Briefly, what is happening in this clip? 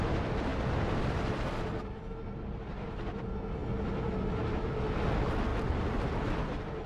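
Sound-design collage of digitally processed field recordings: a dense rushing noise that swells and ebbs.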